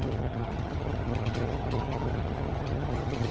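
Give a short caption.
Inside a Mercedes-Benz eCitaro G articulated electric bus under way.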